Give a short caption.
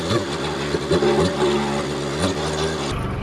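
Diesel engine of heavy farm equipment running, its pitch rising and falling as it works.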